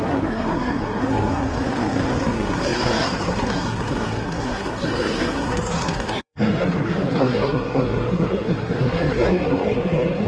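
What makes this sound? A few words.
train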